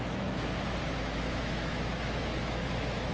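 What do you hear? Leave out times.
Sentosa Beach Tram, an open-sided articulated bus, on the move: a steady low engine drone with road and wind noise, heard from aboard the open rear car.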